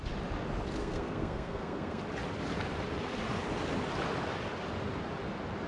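Baltic Sea waves washing steadily around the pier's pilings, mixed with wind on the microphone, after a split-second gap at the very start.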